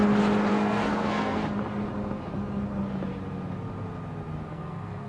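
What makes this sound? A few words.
car engine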